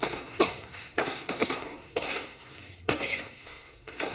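Metal spatula scraping and clanking against a metal kadai as dried red chillies are stirred and roasted in a little oil: a run of about eight irregular scrapes.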